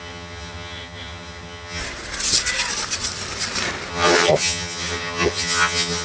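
Hands squeezing and pressing fine white powder in a bowl, making soft crunching rustles. A louder crunch comes about three and a half seconds in and ends in a sharp click.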